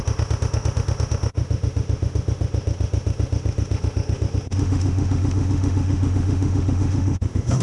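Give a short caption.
The two-cylinder engine of a 1953 John Deere 40 tractor running with an even, pulsing beat.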